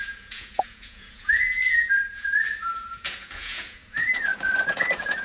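A person whistling a tune in short phrases, a single wavering line of notes, with scattered clicks from work on a motorcycle's fairing.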